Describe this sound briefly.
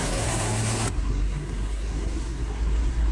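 Inside a moving car's cabin: a steady low engine and road rumble as the car drives along city streets, swelling and easing a little with speed.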